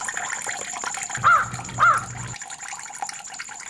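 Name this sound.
broom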